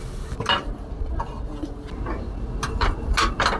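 A few light, irregular knocks and taps of a cooking utensil against a pot while cooked ugali is handled. The loudest knock comes about three and a half seconds in.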